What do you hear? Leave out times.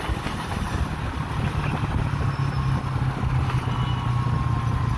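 Motorcycle engine running under way, with wind rushing over the microphone.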